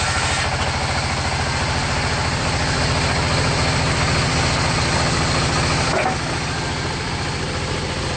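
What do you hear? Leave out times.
A large belt-driven sawmill band saw running steadily, its drive making a constant low engine-like hum, with the high hiss of the blade cutting through wood.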